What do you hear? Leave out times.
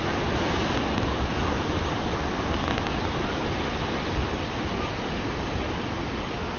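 Steady rush of surf breaking and washing up a wide sandy beach.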